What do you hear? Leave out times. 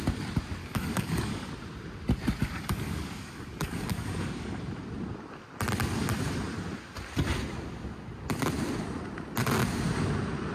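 Fireworks display: firework shells bursting as sharp bangs, each trailing a low rumbling echo.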